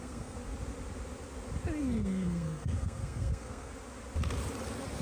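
A dense swarm of honey bees flying around an apiary hive, a steady many-winged buzzing hum. A brief falling tone cuts across it about halfway through.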